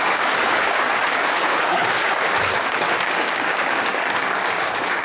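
Audience applauding: dense, steady clapping from a room full of people.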